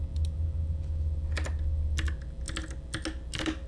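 Computer keyboard keystrokes: a short, irregular run of taps as a number is typed into a program's table. A low steady hum sits underneath, dropping in level a little over halfway through.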